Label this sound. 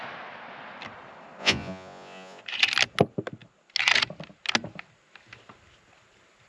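rifle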